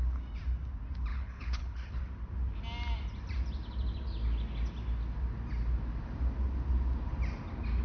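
A single short, harsh, crow-like bird call about three seconds in, over a steady low rumble and a few scattered light clicks.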